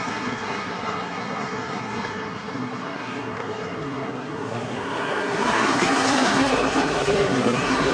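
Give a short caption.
A field of race car engines on a short oval, heard from the grandstand.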